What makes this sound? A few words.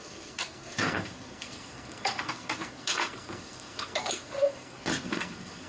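dishes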